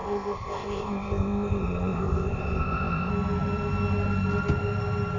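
Fire engine siren heard from inside the cab, its pitch dipping about half a second in and then slowly climbing, over the low rumble of the truck's engine.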